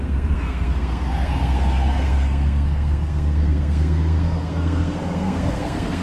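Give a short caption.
City street traffic.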